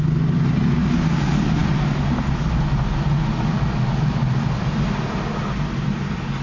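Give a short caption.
Jeep Grand Cherokee SRT8's V8 on a new exhaust, heard from inside the cabin while driving, with a deep, loud exhaust note.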